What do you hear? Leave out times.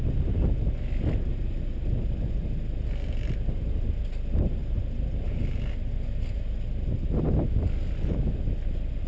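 Wind buffeting an exposed car-roof camera microphone: a low, gusty rumble that keeps swelling and easing.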